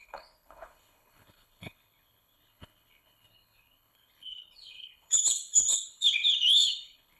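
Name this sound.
magpie-robin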